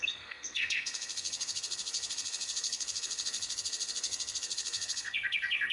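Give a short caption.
Lovebirds chirping in high, rapid runs.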